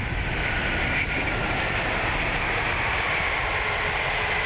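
Steady rush of airflow and engine noise on an Airbus A380 flight deck at touchdown, with the thrust levers retarded to idle.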